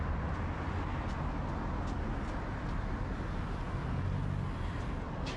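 Steady road traffic noise from congested cars, with a low engine hum swelling about three and a half seconds in.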